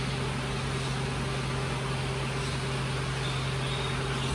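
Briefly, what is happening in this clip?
Mercedes-Benz refuse truck's engine running steadily.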